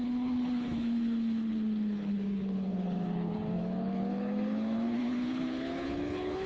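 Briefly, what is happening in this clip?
Suzuki GSX-R1000 inline-four engine at speed on a race track, with wind rush over the microphone. The engine note drops.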